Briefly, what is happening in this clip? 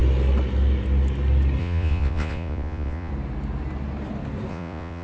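Steady low mechanical hum, like a running engine, with a few faint clicks of parts being handled.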